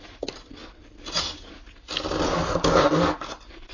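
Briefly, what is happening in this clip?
Metal spoon scraping and scooping soft, thick freezer frost, a grainy, crunchy scrape.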